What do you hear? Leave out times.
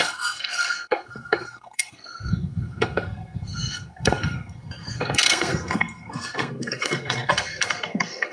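Clinks and knocks of hands and tools handling metal parts in a truck's engine bay.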